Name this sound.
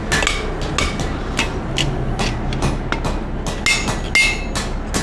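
hammer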